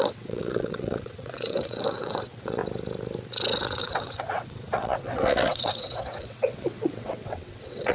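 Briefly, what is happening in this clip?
Domestic cat purring right against the microphone.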